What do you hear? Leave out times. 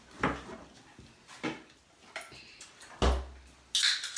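Dishes and serving utensils clinking and clattering on a dinner table, in scattered knocks.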